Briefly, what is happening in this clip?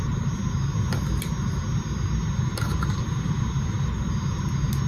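Light clicks and scrapes of a plastic spoon scraping pineapple fruit out of a small plastic cup, sparse and faint.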